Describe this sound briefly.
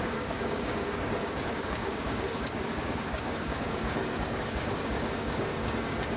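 Corrugated-carton flexo printer-slotter-die-cutter running in production, sheets feeding one after another through its print and die-cutting rollers. It makes a fast, even mechanical clatter over a steady hum.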